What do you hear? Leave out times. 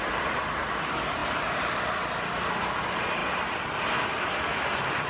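Boeing 737-800's CFM56-7B turbofan engines running at taxi power as the airliner turns onto the runway to line up. A steady jet rumble with a low hum, holding level with little change.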